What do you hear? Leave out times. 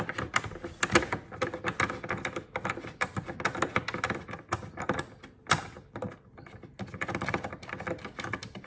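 Hand ratchet with an 8mm socket clicking in quick runs as it undoes the nuts holding a spoiler to a car's boot lid.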